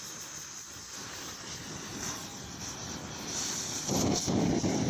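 A steady rushing roar of flame jetting from a burning plastic drink bottle, slowly growing louder, with a loud burst of roaring about four seconds in.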